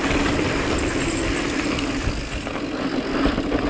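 Mountain bike rolling fast down a dirt trail: a steady droning hum over a dense low rumble of tyre and wind noise, with a few light knocks.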